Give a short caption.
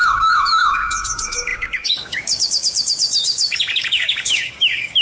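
Recorded birdsong laid over an outro card: several different birds chirping and trilling over a steady, pulsing high note.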